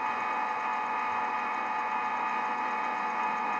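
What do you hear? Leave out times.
Steady machine hum with several held tones and no change in pitch: the simulated spindle-running sound of SwanSoft CNC milling software while the virtual tool feeds in a straight line.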